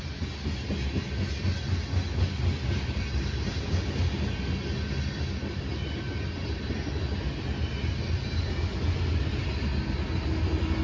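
Freight train of covered hopper cars rolling past with a steady low rumble and wheel clatter over the rail joints. Around nine and a half seconds in, a distributed-power BNSF diesel locomotive in the train draws near, and its engine hum rises over the rumble.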